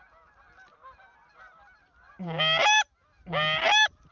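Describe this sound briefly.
A flock of Canada geese honking at a distance.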